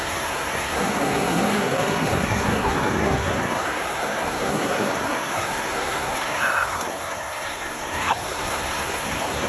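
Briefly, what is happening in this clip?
Sea surf washing on a beach: a steady rushing noise that swells a little, with a few short faint calls over it.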